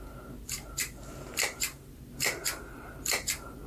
Sound effects > Objects / House appliances
TOOLHand-Samsung Galaxy Smartphone, CU Wire Cutter, Cutting Nicholas Judy TDC
A wire cutter cutting.
cut, foley, Phone-recording, snip, wire-cutter